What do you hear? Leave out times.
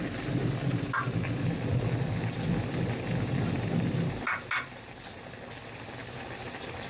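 Meat pieces frying in oily liquid in a metal pan, a steady low sizzle and bubbling, with several sharp clicks scattered through.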